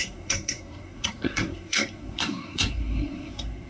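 A hand tool scraping away at a laptop's plastic case, heard as a string of short, faint scratches and clicks at an irregular pace, the sharpest about two seconds in.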